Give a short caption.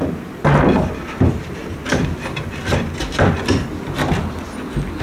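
A wooden door frame knocked and rubbed against the timber doorway as it is worked into the opening: a run of irregular wooden knocks and scrapes.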